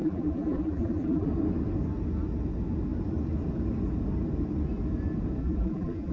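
Steady low rumble inside the cabin of a Boeing 737-700 taxiing, its CFM56 engines at taxi power.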